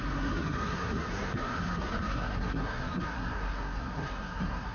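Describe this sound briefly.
First-generation diesel multiple unit passing close by.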